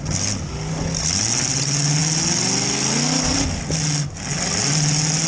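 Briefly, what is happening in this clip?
Demolition derby car's engine revving up and down over and over, heard from inside the stripped cabin, with a few sharp knocks and bangs mixed in.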